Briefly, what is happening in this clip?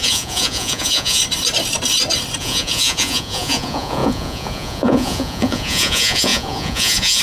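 Machete blade scraping the green outer skin of a fresh bamboo pole in quick, repeated rasping strokes.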